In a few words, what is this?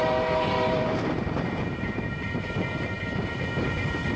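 train horn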